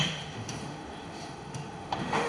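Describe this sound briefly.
Metal spoon and fork clinking and scraping against a ceramic plate of rice, in a few separate clatters.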